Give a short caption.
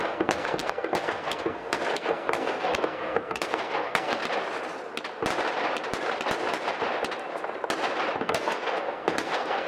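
Aerial fireworks bursting overhead: a dense, continuous crackle of many small pops with sharper bangs among them.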